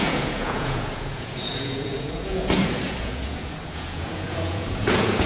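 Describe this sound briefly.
Boxing sparring: a handful of sudden padded thuds from gloved punches and footwork on the ring canvas.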